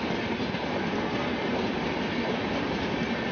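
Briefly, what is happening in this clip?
Passenger train's coaches rolling steadily past with the clickety-clack of wheels on the rails, behind an EMD WDP4D diesel locomotive.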